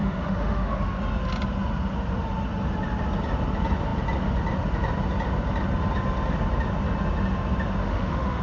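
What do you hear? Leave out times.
The V16 diesel engine of a Ludmilla class 230 diesel locomotive (a Kolomna 5D49), just started and running up to a steady idle.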